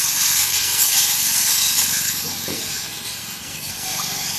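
Power grinders grinding old sealant off a wooden sea boat's hull: a steady, hissing grind with no pauses.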